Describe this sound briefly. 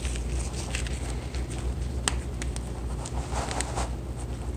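Soft rustling and small ticks of hands handling a folded disposable face mask and pulling its elastic ear loops.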